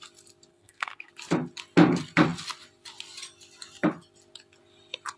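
Rose-ringed parakeets making a few short, soft calls that fall in pitch, the loudest about two seconds in, with a few faint clicks near the end.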